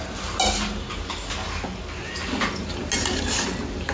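Steel ladle knocking against a steel saucepan of milk while stirring: a sharp clink about half a second in and another about three seconds in, with a few lighter taps over a low steady hum.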